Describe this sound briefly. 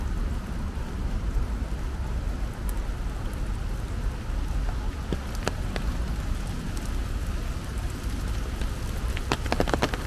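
Steady rain falling.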